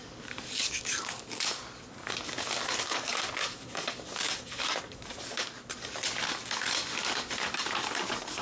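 Brown paper wrapping being torn open and crumpled by hand around a book, in quick irregular crinkling crackles with one sharp loud crackle about a second in.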